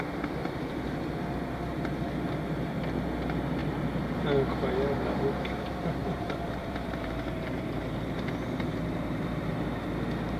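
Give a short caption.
Steady road noise of a moving car heard from inside the cabin: a low engine and tyre rumble at an even level.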